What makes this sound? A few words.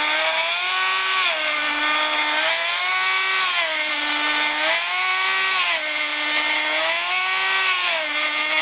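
blender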